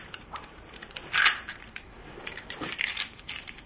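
A cloth pillow and pillowcase rustling and crinkling as it is squeezed and pulled about by hand, in short irregular bursts, the loudest about one and a half seconds in.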